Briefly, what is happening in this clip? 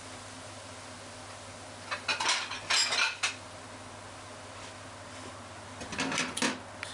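Kitchenware clattering.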